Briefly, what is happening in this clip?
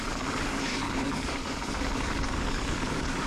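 Mountain bike riding fast down a loose gravel dirt trail: steady rumble of the tyres over dirt and stones with wind rushing past the camera, and occasional knocks and rattles from the bike over bumps.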